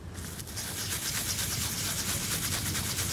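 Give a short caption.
Zoic PalaeoTech MicroRaptor air scribe buzzing with a high hiss as its vibrating stylus chips hard limestone matrix off a pyritised Dactylioceras ammonite.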